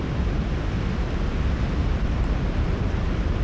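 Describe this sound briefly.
Wind buffeting the microphone, a steady low rush that swells and eases, over the wash of ocean surf.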